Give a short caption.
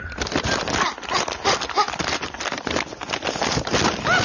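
Rustling, scraping and knocking of a phone being handled and jostled close to the face, with hair and clothing rubbing over the microphone, and a faint voice underneath.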